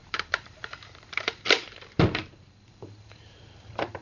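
Plastic parts of a modified Nerf Titan shoulder launcher being handled as a barrel attachment is picked up and fitted: a scatter of light clicks and knocks, with one louder thump about two seconds in.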